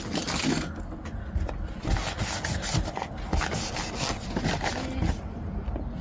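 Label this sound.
packaging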